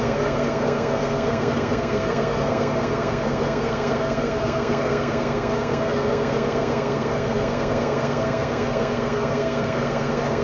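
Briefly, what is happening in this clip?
Light-and-fan combo exhaust fan running with a steady, even hum and whir, a few fixed tones held under the noise without change.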